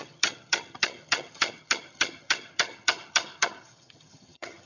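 Steel hammer striking a wooden furniture frame in a quick, even run of about a dozen blows, roughly three a second, then a pause of about a second before the blows start again near the end.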